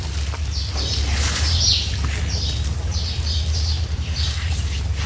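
Birds chirping repeatedly over a steady low rumble.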